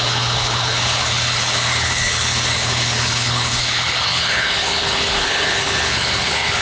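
Handheld circular saw running steadily under load as it cuts along a line through a fiberglass-skinned Coosa composite board.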